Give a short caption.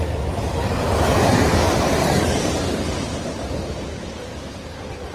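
Freight train of tank cars and covered hoppers rolling past at close range.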